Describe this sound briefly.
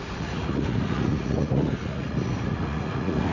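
Freight train of loaded container flat wagons rolling past, a steady rumble and clatter of wheels on the rails.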